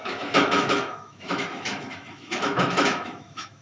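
A wooden pizza paddle clattering and scraping against the metal pan and walls of a small stainless-steel oven as a pizza is turned, in several bursts.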